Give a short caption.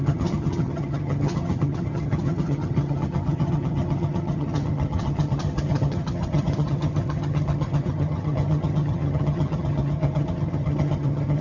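Single-cylinder hot-bulb two-stroke engine of a vintage Landini tractor idling with a steady, even thumping beat.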